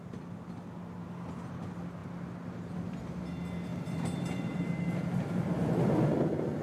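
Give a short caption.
A large vehicle passing.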